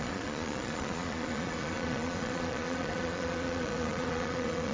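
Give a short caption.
Automatic horizontal baler and its plant machinery running.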